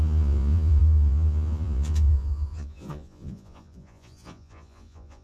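Vehicle engine rumbling, heard from inside the cab, then cutting off abruptly about two and a half seconds in. Scattered light clicks and knocks follow.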